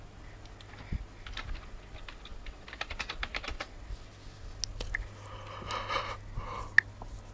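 Typing on a computer keyboard: scattered keystrokes, then a quick run of them about two and a half seconds in, over a low steady hum.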